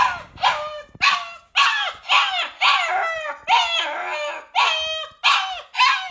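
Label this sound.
dog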